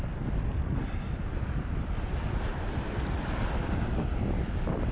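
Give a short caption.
Wind buffeting the camera microphone with a steady low rumble, over the wash of waves and surf.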